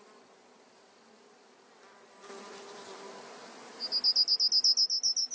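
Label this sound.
insect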